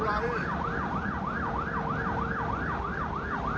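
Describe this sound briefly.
Emergency vehicle siren on a fast yelp.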